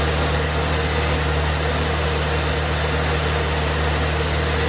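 Turbocharged Honda S2000's four-cylinder VTEC engine idling steadily.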